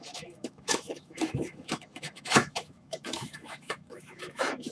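Cardboard shipping box being handled and opened by hand: an irregular run of sharp taps, scrapes and rustles, loudest about two and a half seconds in.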